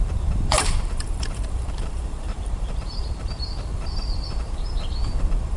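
A single sharp crack under a second in: an HW97K air rifle shot hitting a hanging chalk target, which breaks away from its string. A bird chirps faintly near the middle, over a low rumble of wind.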